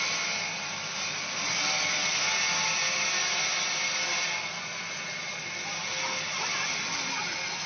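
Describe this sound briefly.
Power tool working wood: a steady, dense noise that jumps abruptly in level several times.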